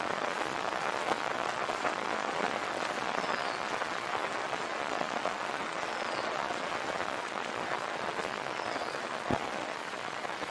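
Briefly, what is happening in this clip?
Steady monsoon rain falling on a wet paved lane and the walls and trees beside it, a continuous even hiss. Short high falling chirps cut through now and then.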